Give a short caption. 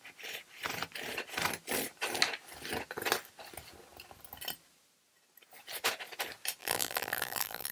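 Serrated bread knife sawing through a baked milk bun's crust and crumb in quick back-and-forth strokes. It goes in two runs.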